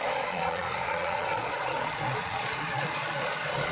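Electric jigsaw running steadily, its blade cutting through an MDF panel along a curved line.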